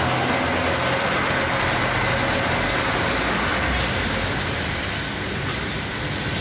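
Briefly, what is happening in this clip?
Street traffic: vehicle engines rumbling past, swelling and fading.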